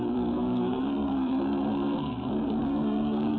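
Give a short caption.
High-pressure drain jetter firing water into a sewer main to cut out tree roots.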